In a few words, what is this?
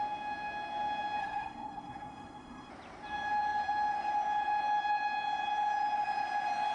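train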